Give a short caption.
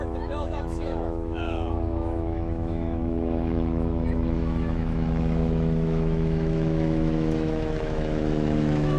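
Propeller airplane flying past.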